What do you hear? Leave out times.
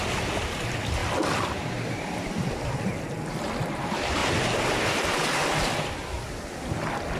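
Sea surf: waves washing onto a shore.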